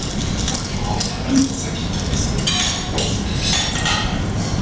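A spoon breaking through the flaky puff-pastry crust on a bowl of truffle soup: dry crackling of pastry and small clinks of the spoon against the bowl, which thicken about halfway through, heard as playback over a room's loudspeakers.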